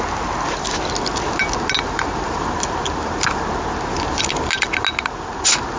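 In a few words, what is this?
bottle opener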